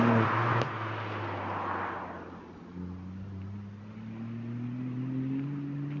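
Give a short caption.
A Ford Fiesta ST hot hatch passing on a wet road.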